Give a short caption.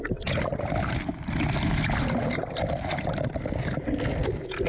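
Water sloshing, gurgling and splashing around a waterproof action camera as a diver goes back into the sea, with frequent knocks on the camera housing.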